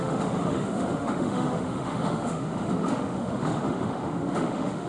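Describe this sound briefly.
Steam-hauled train on the move.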